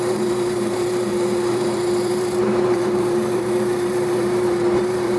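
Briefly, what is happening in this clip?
Combination belt and disc sander running steadily while a balsa wood dragster body is sanded on the disc, mixed with the dust exhaust system running: a constant motor hum under a loud rushing hiss. The higher hiss thins out and returns several times.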